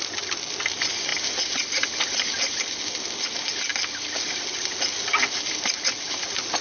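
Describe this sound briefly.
Glutinous rice and Chinese sausage sizzling in a steel wok as a metal spatula stirs and tosses it.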